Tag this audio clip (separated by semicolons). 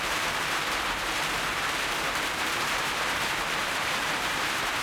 field-recording; nature